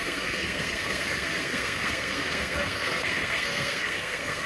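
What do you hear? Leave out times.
Steady running noise of a passenger train at speed: wheels on the rails and rushing air, without a break.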